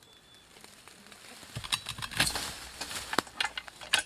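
Hand-lever T-post puller working a steel T-post out of the ground: a run of metal clicks and knocks, steel on steel, starting about two seconds in.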